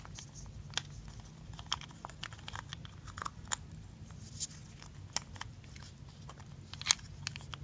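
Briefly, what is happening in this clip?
Small parts of a Shimano spinning reel being handled and fitted together: scattered light clicks and rattles of metal gears and shafts against the plastic reel housing, with a quick run of clicks late on.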